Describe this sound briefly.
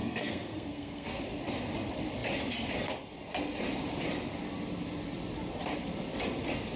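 Mizuma Railway 1000 series electric train pulling into the platform at low speed, a steady running rumble with its wheels clacking irregularly over rail joints.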